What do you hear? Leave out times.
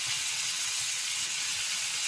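A steady, even hiss that switches on abruptly and holds one level throughout, with no speech.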